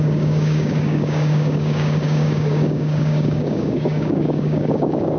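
River ferry boat's engine running steadily, a constant low hum, with water rushing along the hull and wind buffeting the microphone.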